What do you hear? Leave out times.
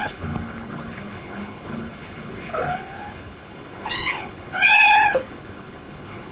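Cat meowing repeatedly: about half a dozen short meows spaced through, with a couple of fainter ones between.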